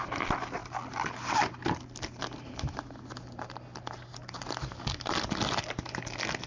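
Trading-card pack wrapper crinkling and tearing as it is opened by hand, with scattered clicks and rustles of handling the card inside.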